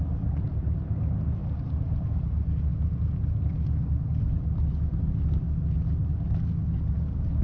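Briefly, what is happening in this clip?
Steady low rumble of outdoor background noise.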